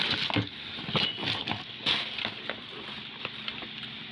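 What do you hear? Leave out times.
Plastic packaging rustling and crinkling as parts are handled in a cardboard box, with irregular small clicks and knocks.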